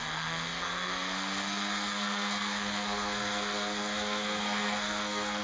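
Eachine E150 micro RC helicopter's brushless motors and rotors spooling up on the ground: a whine that rises in pitch over the first two seconds, then holds steady at flying head speed.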